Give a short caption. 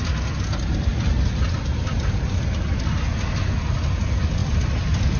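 Steady low rumble of road and wind noise, heard from inside a moving vehicle.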